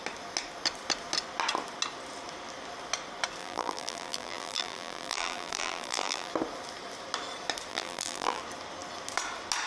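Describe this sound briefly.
Wooden mallet striking hot steel on an anvil while a spoon is forged: many sharp blows in uneven runs with short pauses, over a steady low hiss.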